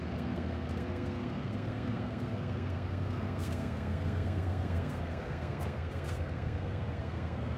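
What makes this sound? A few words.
vehicle engine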